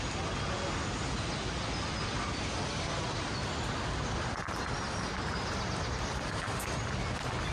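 Steady, faint outdoor background noise, with a pair of short footstep crunches a little past halfway through and a few fainter ticks after them.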